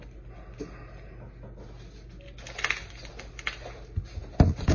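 Pomelo segments and membrane being pulled apart by hand, with a short run of soft crackles about three seconds in, then several low thumps near the end.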